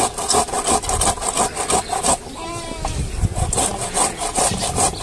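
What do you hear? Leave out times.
Hand saw cutting through wood.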